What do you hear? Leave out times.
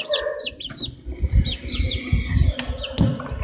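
Chickens clucking and calling.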